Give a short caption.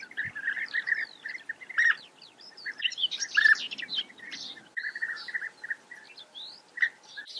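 European bee-eaters calling.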